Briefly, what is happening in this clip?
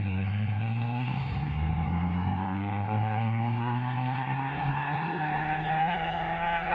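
Small rally car's engine revving hard under acceleration.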